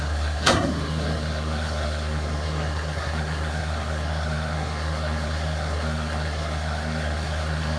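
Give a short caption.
Bobcat 773 skid steer loader's diesel engine running steadily.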